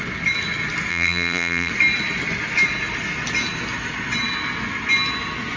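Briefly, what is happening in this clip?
HO scale model freight cars and diesel locomotives rolling slowly on the layout track.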